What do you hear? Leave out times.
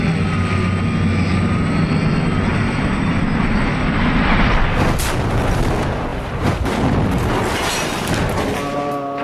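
A loud, dense low rumble with booms that starts abruptly.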